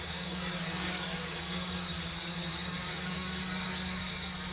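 Small quadrotor's propellers and motors buzzing steadily in flight, a constant hum with a thin high-pitched whine above it.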